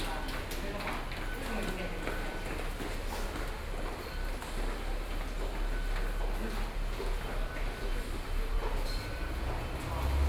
Shandao Temple Station, Taipei - walking out of the Station
From the start out of the station platform, Then on the road to the ground floor, Binaural recordings, Sony PCM D50 + Soundman OKM II